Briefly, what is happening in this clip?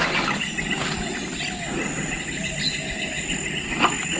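A steady, high-pitched chorus of insects droning at two pitches.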